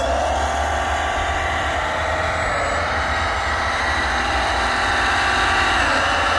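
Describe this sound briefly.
A 1/14-scale RC hydraulic wheel loader working: the whine of its electric hydraulic pump and drive motors rises and falls in pitch as it moves and works the bucket.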